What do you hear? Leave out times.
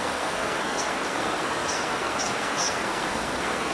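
Steady rushing of river water.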